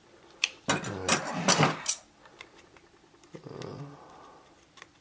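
Scissors cutting tape on a small plastic clamshell pack: snips, clicks and crackling plastic, loudest about half a second in and again more faintly about three and a half seconds in.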